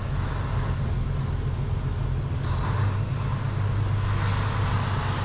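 Steady low drone of a semi truck's diesel engine with road and tyre noise, heard from inside the cab while driving.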